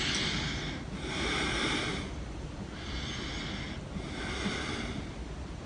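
A man breathing audibly, four soft breaths of about a second each, in and out twice.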